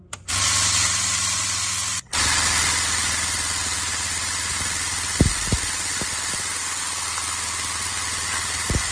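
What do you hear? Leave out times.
Homemade vibratory tumbler running: a small motor shakes a metal tray of pebbles and rusty bolts, the stones rattling in a steady hiss over a low hum, scouring the rust off the bolts.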